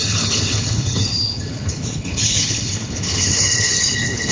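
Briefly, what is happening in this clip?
Double-stack intermodal container cars of a CSX freight train rolling past, a steady rumble of steel wheels on rail with thin, high-pitched wheel squeal coming and going above it.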